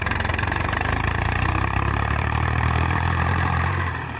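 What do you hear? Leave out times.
Massey Ferguson MF 240 tractor's three-cylinder diesel engine running steadily as the tractor pushes earth with its front blade.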